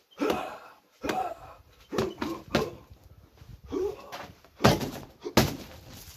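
Blows landing on a heavy hanging punching bag: about seven heavy thuds at irregular intervals, half a second to a second apart.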